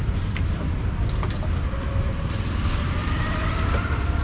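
Street traffic noise: a steady low rumble of passing motor vehicles, with a faint rising engine note in the second half.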